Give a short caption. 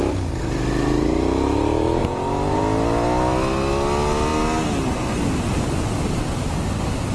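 Suzuki SV 650's V-twin engine pulling away and accelerating.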